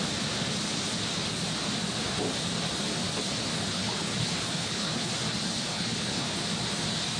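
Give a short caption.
Steady hiss and low hum of a silicone compression molding press and its machinery running.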